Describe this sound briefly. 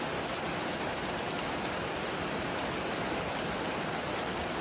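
Heavy rain falling steadily on banana leaves and grass, a dense, even hiss with no let-up.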